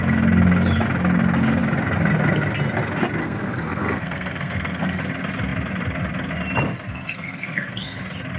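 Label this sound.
RC truck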